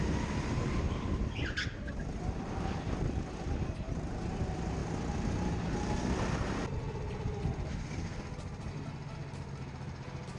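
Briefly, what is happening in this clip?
Go-kart engine and rushing noise heard through a camera mounted on the kart as it drives on the track.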